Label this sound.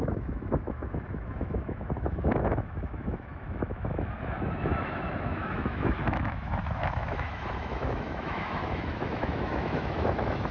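jet airliner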